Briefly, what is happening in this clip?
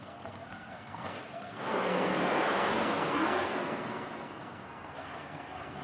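Monster truck engines running hard as the trucks race over a row of cars.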